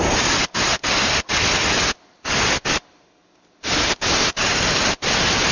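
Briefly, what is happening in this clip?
Gravity-feed airbrush spraying metallic gold paint.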